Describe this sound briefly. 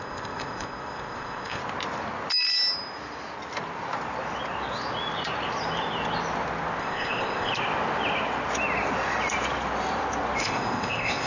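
Scattered clicks and knocks of metal tools and brake parts being handled.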